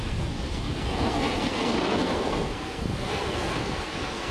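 Wind buffeting the microphone at riding speed, over the steady hiss of a snowboard sliding and scraping on snow.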